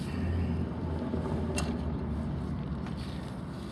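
Steady low hum of an engine running, under a haze of outdoor background noise, with one light click a little under two seconds in.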